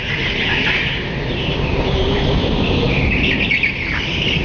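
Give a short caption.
Onboard sound of a go-kart racing at speed: a steady motor tone over a dense rumble, with the tyres squealing in repeated bursts through the corners.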